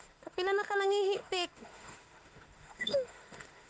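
A person's drawn-out wordless vocal call, held steady for about a second and wavering at the end, followed about three seconds in by a short rising-and-falling vocal sound.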